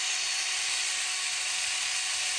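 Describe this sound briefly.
Small electric motor running steadily, shaking a taut cord into standing waves: a constant mechanical hum with a few steady pitched tones over a noisy whir.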